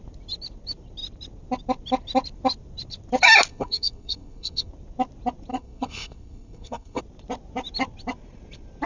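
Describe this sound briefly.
Chickens.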